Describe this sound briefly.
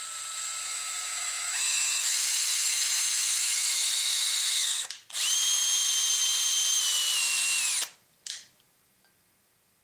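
Cordless drill driving a thread tap, chasing paint-clogged threaded holes in a steel bracket.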